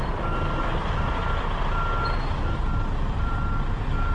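Backup alarm beeping steadily, about one beep every three-quarters of a second, while a semi-truck reverses a trailer into a loading dock, over the low rumble of the truck's diesel engine.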